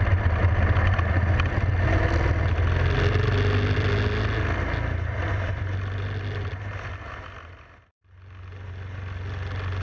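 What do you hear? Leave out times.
Motorcycle engine running under way, heard from the rider's own bike with wind rushing on the microphone.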